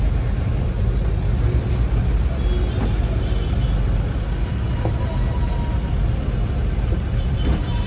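Steady low rumble of a vehicle's engine and road noise, heard from inside the passenger cabin.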